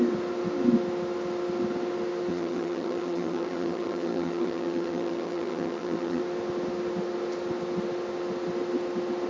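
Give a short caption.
Shop dust collector running with a steady hum, alongside the CamMaster Stinger I CNC router's gantry moving the router head across to its tool-measuring switch and back.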